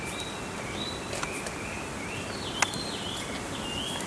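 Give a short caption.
A songbird singing a run of short, clear notes that step back and forth between a higher and a lower pitch, over steady outdoor background noise. A few sharp clicks cut in.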